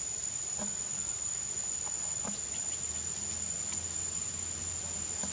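Insects droning steadily at one high, unbroken pitch, with a few faint clicks.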